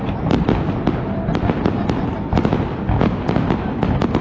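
Aerial fireworks display: a rapid, irregular run of sharp bangs, several a second, over a continuous low rumble.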